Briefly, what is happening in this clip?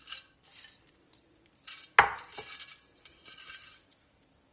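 Sliced almonds dropped by hand into a buttered metal bundt pan, landing in a few light scattered clatters.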